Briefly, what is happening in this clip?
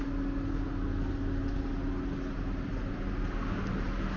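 Road traffic: a steady motor-vehicle rumble.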